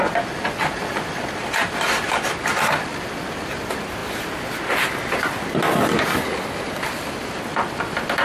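Small clicks and taps of plastic and metal laptop parts being handled as an Asus K75VJ's optical drive is taken out, coming in short scattered clusters, with a fuller, denser clatter about six seconds in.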